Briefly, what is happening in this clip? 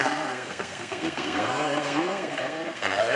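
Rock bouncer buggy's engine revving hard on a dirt hill climb, its pitch rising and falling over and over as the throttle is worked.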